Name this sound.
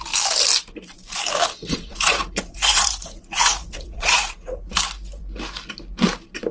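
chewing food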